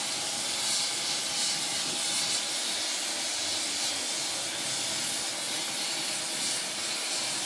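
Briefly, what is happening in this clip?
Oxyacetylene torch with a rosebud heating tip burning with a steady hiss, playing its flame along the edge of a Damascus steel blade to heat it for differential hardening.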